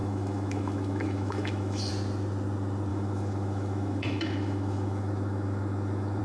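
Steady low electrical hum, with a few faint light clicks of a wooden spoon against a stainless steel pot in the first second and a half and a couple more about four seconds in.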